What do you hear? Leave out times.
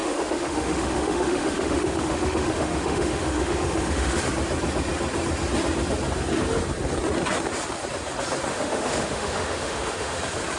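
Moving freight train heard from on board one of its cars: a steady rumble of steel wheels on the rails, with scattered knocks and clanks.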